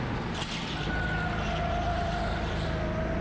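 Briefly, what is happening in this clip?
Sodi 270 cc four-stroke kart engine heard onboard, its pitch repeatedly climbing as it accelerates and dropping as it slows for the corners. A few short sharp noises come through over the engine.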